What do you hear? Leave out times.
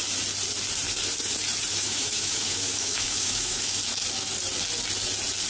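Masala-coated sardines frying in oil on a flat tawa.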